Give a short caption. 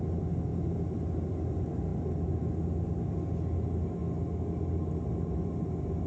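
Cabin noise of a Bombardier Dash 8 Q400 turboprop on final approach: the steady drone of its engines and propellers with a low hum.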